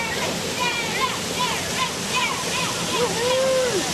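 Steady rush of a waterfall, with people's voices talking and calling over it; one long drawn-out call near the end.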